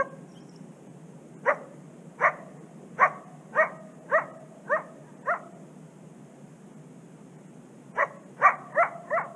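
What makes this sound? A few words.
coyote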